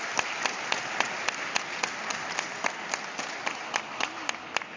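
Audience applauding in a large hall, with sharp claps in a steady rhythm of about three a second that die away near the end.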